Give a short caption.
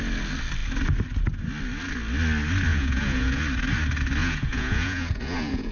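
Vehicle engine running and revving, its pitch rising and falling again and again, with rattling and clatter throughout.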